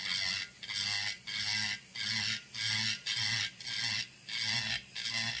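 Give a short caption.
A rotary tool spinning a carbide burr, cutting and trenching into a chainsaw crankcase with a high whine.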